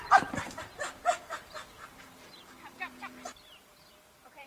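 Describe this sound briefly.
A dog barking in several volleys of short, quick barks spread through the clip.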